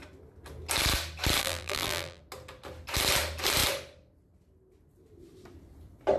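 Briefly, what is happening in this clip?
Power impact driver hammering the swivel pin housing bolts of a Land Rover Series front axle tight, in about six short bursts, while the shim preload on the swivel is being set by trial.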